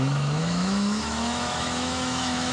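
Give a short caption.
Off-road Jeep's engine revving hard under load as it climbs a muddy slope, in repeated surges.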